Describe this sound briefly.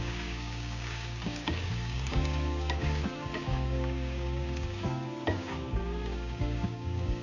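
Sliced onions, tomatoes and bell pepper sizzling as they fry in a non-stick pan, stirred with a wooden spatula that scrapes and clicks against the pan.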